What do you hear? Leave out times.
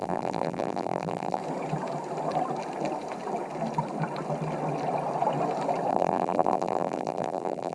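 Muffled underwater sound picked up through a camera's housing on a scuba dive: a steady rush of water and bubbles, swelling a little now and then.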